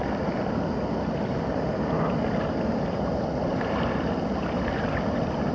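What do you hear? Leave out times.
Steady seashore ambience: a continuous rushing wash of water and wind, with no distinct events.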